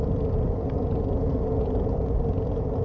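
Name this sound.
bicycle riding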